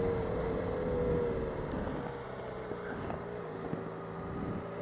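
Motorcycle engine running steadily as the bike rolls slowly in a low gear. About two seconds in, the engine note sags slightly and gets a little quieter.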